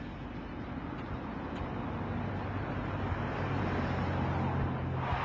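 Car driving: a steady engine hum with road noise, and a louder rush of noise near the end.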